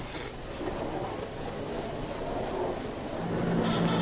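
Crickets chirping in an even rhythm, about three high chirps a second. A low steady hum comes in near the end.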